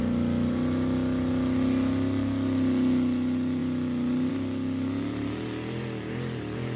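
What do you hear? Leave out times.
Pickup truck engines held at high revs under full load, pulling a weight-transfer sled.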